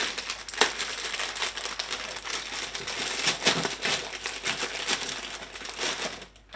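Plastic snack wrappers crinkling as they are handled, a dense irregular crackle that dies down to a few faint rustles about six and a half seconds in.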